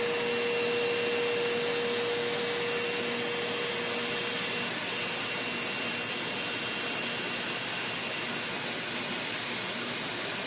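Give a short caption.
KOMO CNC router running: a loud, steady hiss and whine from its spindle and vacuum.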